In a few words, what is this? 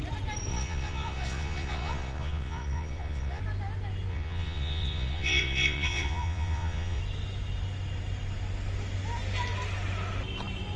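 traffic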